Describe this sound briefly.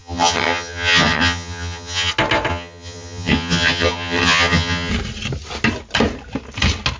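Handling noise from gloved hands working a braided stainless-steel flexible hose and a plastic basin beneath a sink: irregular clicks, knocks and rubbing.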